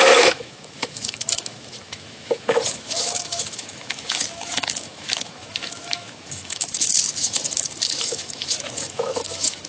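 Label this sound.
sewing machine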